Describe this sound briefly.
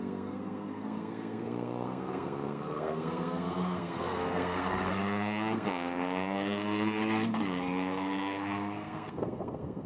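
Several pit bikes' small single-cylinder engines revving hard. The pitch climbs with each gear and drops back again and again as the bikes accelerate, shift up and pass by, with more than one engine heard at once.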